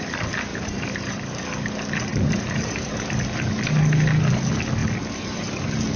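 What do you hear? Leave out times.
Motorcycle engine running steadily under a constant rush of wind on the phone's microphone while riding.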